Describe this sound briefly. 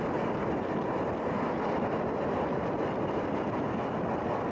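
Zillertalbahn diesel railcar running along narrow-gauge track, a steady, even mix of wheel-on-rail noise and engine, heard from on board.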